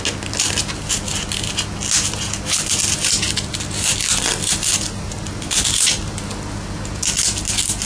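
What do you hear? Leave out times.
Irregular snips, scrapes and rustles of cutting a small eye recess into a squirrel's body form.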